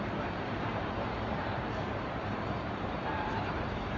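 Steady din of a busy exhibition hall: an even wash of crowd and hall noise with faint, indistinct voices now and then.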